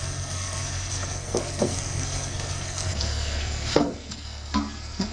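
Onion paste sizzling as it fries in mustard oil and ghee in a nonstick wok, stirred with a silicone spatula that scrapes across the pan several times at irregular intervals.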